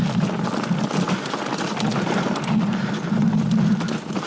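Mountain bike descending a dirt singletrack trail: tyres rumbling over dirt and roots, with scattered clicks and rattles from the bike.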